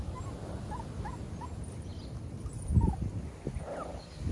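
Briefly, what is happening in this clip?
Six-week-old XL pitbull puppies whimpering.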